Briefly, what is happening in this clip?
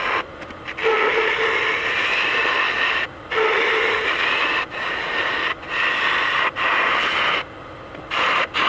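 Walnut-and-epoxy vase blank spinning on a wood lathe while it is shaped by hand: a rough, hissing scrape against the turning wood, broken by many short gaps.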